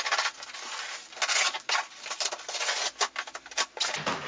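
Packing tape being peeled off a cardboard box in a run of short rips and rasps, with cardboard scraping between them.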